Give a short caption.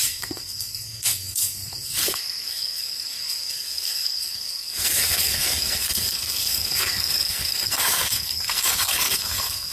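Crickets chirping steadily.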